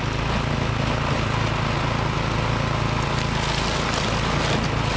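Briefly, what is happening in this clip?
Troy-Bilt Storm 2410 two-stage snowblower's Powermore single-cylinder engine running steadily under load as the auger and impeller throw snow.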